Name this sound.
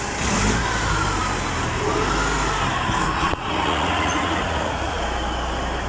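truck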